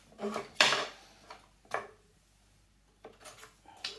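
Thin wooden crate divider being pulled out from between glass wine bottles, knocking and clinking against the bottles and the wooden crate. There is a cluster of sharp knocks about a second in, another at two seconds, and a few lighter ones near the end.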